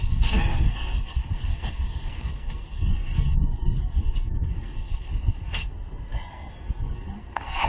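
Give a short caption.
Portable VIAIR air compressor running with a dense, pulsing rumble while it fills a trailer tire through its hose.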